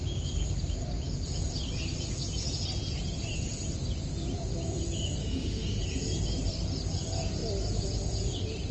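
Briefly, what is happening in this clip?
Dawn ambience: insects trilling in repeated high pulsed bursts, with scattered bird chirps and calls, over a steady low rumble.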